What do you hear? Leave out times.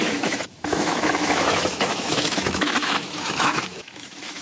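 Mountain bike tyres crunching and rattling over a loose gravel and dirt trail as the bike rolls past close by.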